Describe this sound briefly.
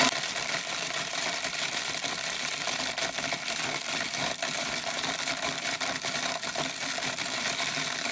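Electric blender grinding dehydrated chicken into powder.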